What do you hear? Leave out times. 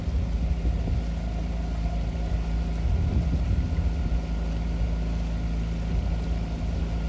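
Boat engine running steadily, a constant low drone with a rumble beneath it.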